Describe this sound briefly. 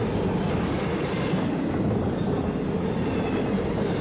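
Double-stack intermodal freight train's well cars rolling past: a steady rumble of steel wheels on the rails, with the clicking of wheels over rail joints.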